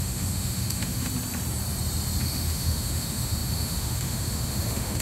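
Outdoor ambience: a steady high drone of insects with a low rumble under it and a few faint ticks.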